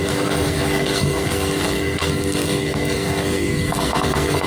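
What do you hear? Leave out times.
Pav buns pressed and turned in a hot nonstick pan of bhaji.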